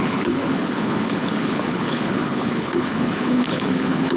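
Lecture-hall room tone: a steady hiss with a few scattered sharp clicks and a faint low hum near the end.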